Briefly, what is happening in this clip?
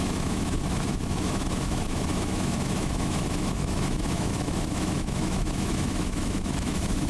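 Towboat's motor running steadily at speed, with wind on the microphone and the rush of the churned wake.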